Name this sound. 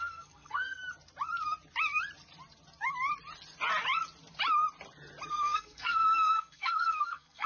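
puppy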